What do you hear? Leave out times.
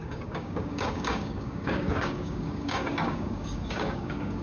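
Hydraulic breaker on a Komatsu PC200 excavator hammering concrete road pavement in bursts of rapid, evenly spaced blows, over the steady running of the excavator's engine.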